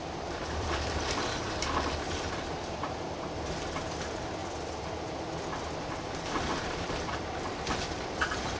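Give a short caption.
Cabin of a route bus under way.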